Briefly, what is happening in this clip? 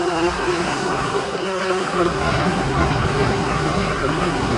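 The six DYS1803 brushless motors of a hexacopter, spinning 5040 propellers, whine steadily in flight as heard from the drone's onboard camera. Their pitch drifts slightly with throttle.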